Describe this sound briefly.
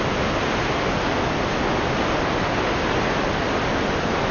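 A big waterfall rushing steadily, an even, unchanging wash of water noise that is almost white noise.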